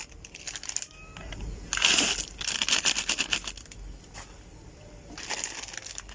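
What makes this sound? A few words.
plastic wrapper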